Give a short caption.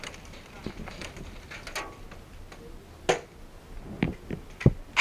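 Scattered light ticks and clicks.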